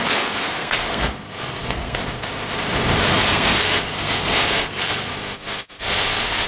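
Murmur and rustle of a crowd at a meal, with occasional sharp clinks of steel plates and tumblers. The sound cuts out briefly about five and a half seconds in.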